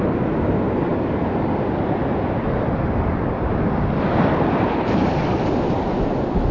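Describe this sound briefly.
Surf washing over a shallow reef shelf, with wind buffeting the microphone.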